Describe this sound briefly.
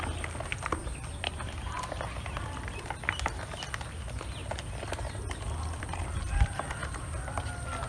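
Ducklings pecking feed from a plastic basin: a rapid, irregular pattering of small taps, with a few soft peeps now and then.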